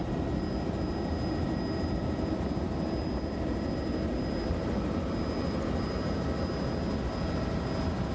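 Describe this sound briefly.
Helicopter cabin noise in level flight.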